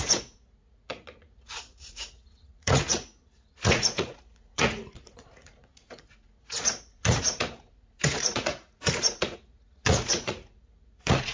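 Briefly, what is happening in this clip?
Redcat SixtyFour RC lowrider hopping, its single servo powered straight from a 2S battery.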